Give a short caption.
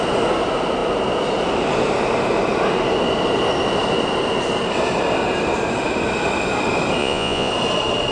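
New York City subway E train pulling into the platform and braking: a steady loud rumble of the passing cars.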